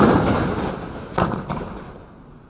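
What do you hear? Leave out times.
Jekyll & Hyde consumer aerial firework firing a series of shots that burst overhead.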